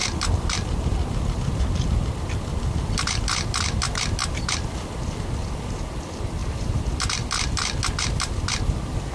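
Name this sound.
camera shutter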